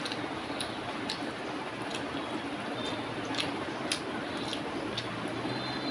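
Fingers squeezing and mixing rice with chicken curry on a metal plate: soft wet squishing with scattered light clicks.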